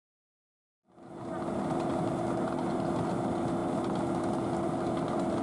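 About a second and a half of dead silence at an edit, then a steady mechanical hum with a constant low tone fades in and holds at an even level.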